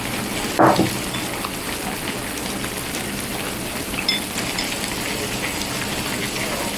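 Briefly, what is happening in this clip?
Kimchi nabe hotpot simmering steadily.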